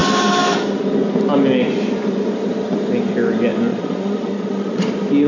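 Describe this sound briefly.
An electric fuel pump whines steadily.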